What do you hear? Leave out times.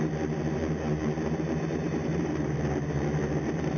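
DJI F450 quadcopter's four Xaircraft brushless motors and 10-inch propellers, heard close from the onboard camera: a loud, steady hum whose pitch drifts slightly up and down as the throttle changes.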